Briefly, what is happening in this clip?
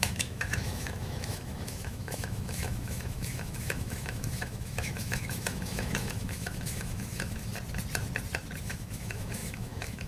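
Screwdriver driving a small screw into a hole in a plastic case: faint, irregular little clicks and creaks as the screw turns into the plastic.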